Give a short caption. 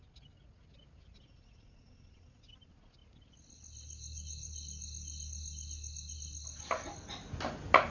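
A long knife chopping rapidly on a round wooden chopping block, mincing a yellow root into small pieces: a steady run of sharp knocks with a few louder strikes.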